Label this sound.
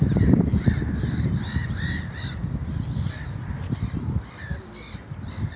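gull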